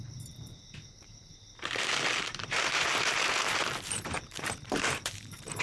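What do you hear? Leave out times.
Plastic snack packets crinkling and rustling as they are handled, in uneven bursts.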